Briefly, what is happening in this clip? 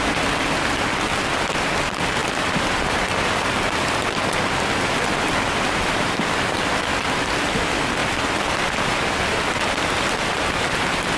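Light rain falling steadily on a wet paved surface: an even hiss with many scattered sharp ticks and splashes of single drops hitting the puddled ground.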